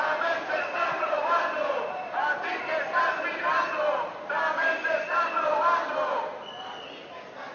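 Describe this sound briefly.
A crowd of marchers chanting a slogan in unison.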